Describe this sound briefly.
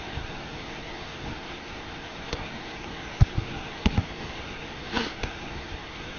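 Scattered faint clicks of a computer mouse and keyboard over a steady low hiss. There are about eight or nine separate clicks.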